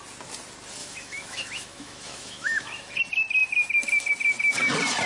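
A bird calls with a few scattered chirps, then a fast trill of about seven chirps a second that falls slightly in pitch. Near the end comes a loud rush of noise lasting about a second.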